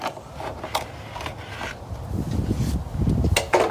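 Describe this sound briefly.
Plastic engine cover of a BMW M54 inline-six being pried up and lifted off its mounts: a series of scattered plastic clicks and knocks.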